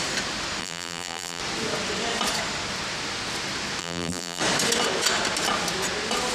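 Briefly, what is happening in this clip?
Scattered clicks and light knocks of a stainless steel measuring cup and its plastic bracket being handled and seated into the slots of a packing machine's measuring-cup plate.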